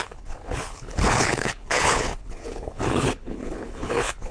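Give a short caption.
Close-miked biting and chewing of soft freezer frost: a steady run of squeaky, crunchy bites, one after another.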